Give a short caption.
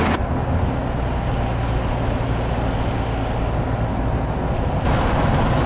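Mercedes-Benz GLE SUV driving by on a winding road.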